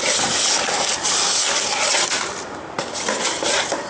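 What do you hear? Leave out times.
A small cardboard toy box being opened and its contents handled: irregular rustling and crinkling with sharp clicks, in two busy spells with a single dull thud between them.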